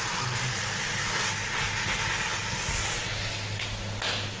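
Marinated beef and lemongrass sizzling with a steady hiss as it is stir-fried in a stainless steel pot, with two sharp clicks near the end.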